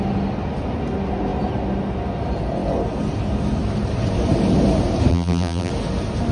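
Wind gusting through a tree and across the microphone: a steady rushing rumble that swells into a stronger gust about halfway through.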